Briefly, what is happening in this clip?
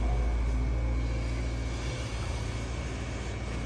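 Diesel engine of a Sumitomo SH long-reach excavator running under hydraulic load while it digs mud from the riverbed.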